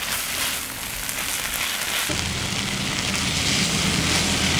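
Shrimp and tomato tom yum sauce sizzling in a frying pan, with a low steady hum joining about halfway through.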